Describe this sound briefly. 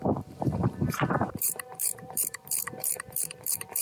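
Socket ratchet wrench clicking as it turns a bolt into a small two-stroke engine's crankcase.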